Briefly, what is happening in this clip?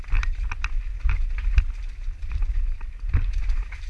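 Mountain bike riding over rough trail: wind buffeting the microphone, with irregular knocks and rattles from the bike over bumps.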